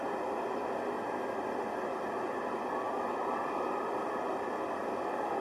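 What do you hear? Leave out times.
Steady, dense din of a city street during an emergency, a continuous rushing noise with faint wavering tones rising and falling in it now and then.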